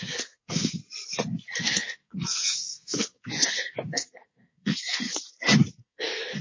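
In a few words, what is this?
breathing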